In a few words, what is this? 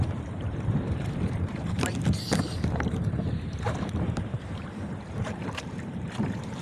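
wind and waves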